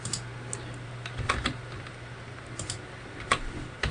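Computer keyboard typing: a few faint, separate keystrokes with pauses between them as numbers are entered.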